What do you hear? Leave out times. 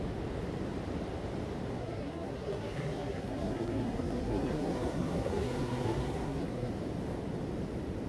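Atlantic surf breaking and washing up the beach.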